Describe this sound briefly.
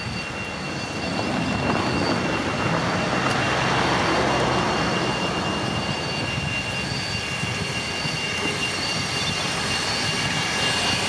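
Double-headed narrow-gauge steam train rolling past at slow speed: steady rumble and clatter of wheels on rail, with steam hissing from the locomotives.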